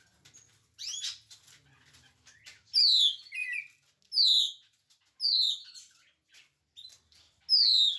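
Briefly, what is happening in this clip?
Tropical mockingbird singing.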